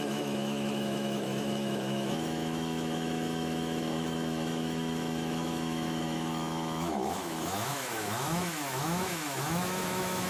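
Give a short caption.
KisanKraft KKC SP6522 two-stroke chainsaw engine running on a test after its carburetor has been tuned.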